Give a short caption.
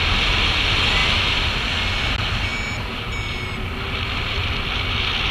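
Wind rushing over the microphone in flight under a paraglider, swelling and easing.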